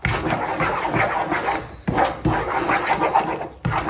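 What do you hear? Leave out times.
A wooden spatula stirring and scraping hot melted sugar and Nutella (homemade sugar wax) around a nonstick frying pan, with the mixture crackling and sizzling.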